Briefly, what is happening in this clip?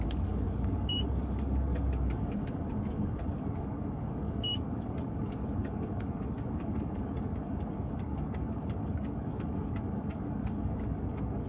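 Steady low rumble of a car idling, heard inside the cabin, with faint irregular crunches of potato chips being chewed.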